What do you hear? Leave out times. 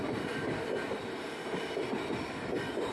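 Indian Railways passenger train running at speed, heard close beside the coaches: wheels rumbling and clattering over the rails.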